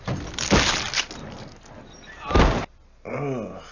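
TV episode soundtrack: two heavy noisy crashes, about two seconds apart, the second the loudest, followed by a short groaning voice.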